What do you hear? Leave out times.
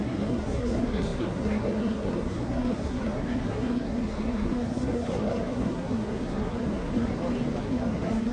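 Interior of an airport bus.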